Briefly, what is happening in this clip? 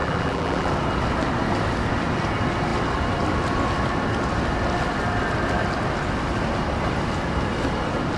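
Steady rushing wash of pool water churned by a swimmer's freestyle arm strokes and kick, even and unbroken, with no single splash standing out.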